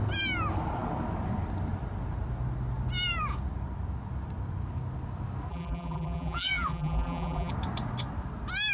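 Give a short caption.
Kitten meowing from inside a car's bumper.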